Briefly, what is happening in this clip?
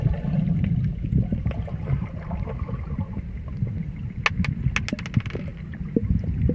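Pool water heard through an underwater microphone: a muffled, churning low rumble of water moved by swimmers.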